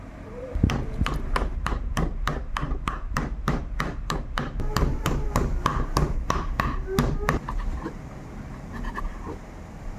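Raw pork chop being pounded with a meat tenderizer on a wooden chopping board: a rapid run of dull knocks, about three a second, that stops about seven and a half seconds in.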